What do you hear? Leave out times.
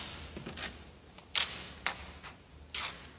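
Draughts pieces being set down and pushed into place on a wooden draughts board while the position for a game is laid out.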